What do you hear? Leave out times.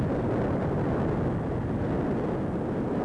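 Wind buffeting the microphone of a camera on a moving bicycle.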